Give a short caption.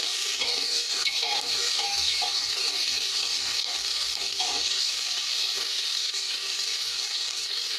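Chopped onions sizzling in hot oil in a pressure cooker, starting suddenly as they go into the pan. A steel ladle scrapes and clicks against the pot as they are stirred.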